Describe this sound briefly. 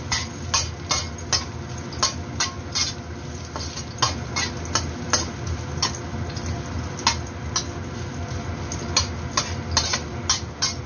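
Chopped garlic and ginger sizzling in oil in a stainless steel wok over medium heat, frying toward golden brown.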